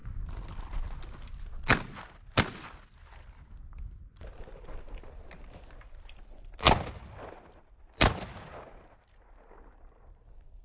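Four shotgun shots fired at flushing quail: two in quick succession about one and a half seconds in, then two more a second and a half apart about six and a half seconds in, each trailing a short echo.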